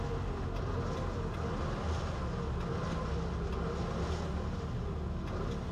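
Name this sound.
truck engine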